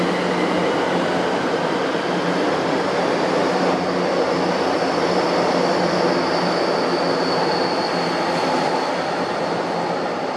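São Paulo Metro Line 1 train pulling out of the station, its cars running past at rising speed, with a high thin whine coming up about halfway through. The sound eases off slightly near the end as the last car leaves.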